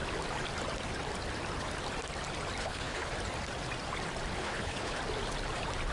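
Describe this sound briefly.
Steady running water trickling and splashing into a bath pool, with slight swells in level now and then.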